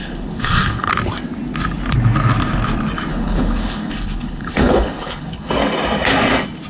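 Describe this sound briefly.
A stainless steel sprouter bowl being lifted, carried and set down on a plate.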